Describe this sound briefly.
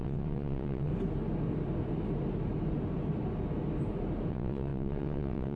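Steady engine and airflow noise inside the cabin of an Airbus A350 with Rolls-Royce Trent XWB engines, in the climb after takeoff.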